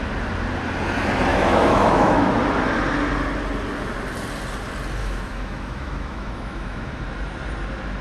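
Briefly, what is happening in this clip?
Road traffic on the street outside: two vehicles pass by.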